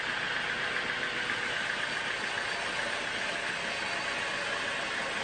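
Large band sawmill running with its blade cutting through a teak log, making a steady, even hissing saw noise with no break.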